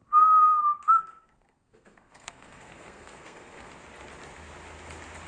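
Two whistled notes, a long one falling slightly and a short rising one, then a click and an HO-scale model train starting to roll on the track: a steady running noise of wheels and motor that slowly grows louder.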